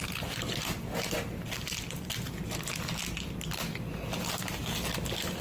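Plastic packaging crinkling and rustling as it is handled, with scattered small clicks; the sharpest clicks come about half a second in and again about three and a half seconds in.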